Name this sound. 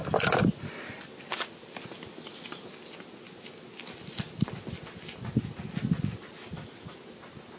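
outdoor ambience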